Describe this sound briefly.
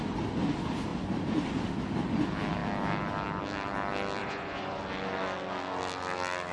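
A Beech 18's two Pratt & Whitney R-985 Wasp nine-cylinder radial engines droning with propeller noise during an aerobatic pass.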